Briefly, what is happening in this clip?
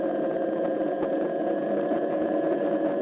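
Onewheel+ XR hub motor whining steadily as the board rolls along, its pitch drifting a little up and down with speed, over a rough hum of the tyre on asphalt.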